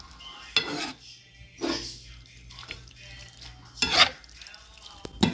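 A spoon stirring thick ground-meat bolognese sauce in a nonstick frying pan, with four separate strokes of the spoon against the pan and the sauce.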